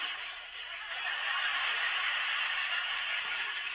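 Sitcom studio audience laughing: a steady wash of crowd laughter.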